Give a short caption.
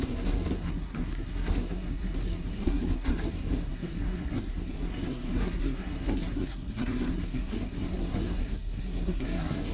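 Continuous low rumble of wind on the microphone and tyre noise from a mountain bike riding along a trail, with a few faint knocks from bumps.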